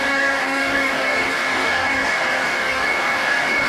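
Countertop blender running steadily, its motor whine holding one even pitch as it purées a thick sauce.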